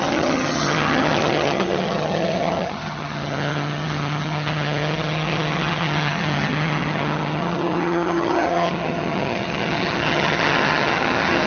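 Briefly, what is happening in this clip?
Racing engines of GT race cars passing one after another, each note climbing and dropping through gear changes.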